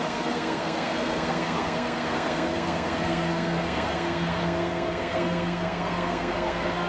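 Class 66 diesel locomotive's two-stroke V12 engine running as it rolls slowly past at close range. Its steady engine note grows stronger about halfway through.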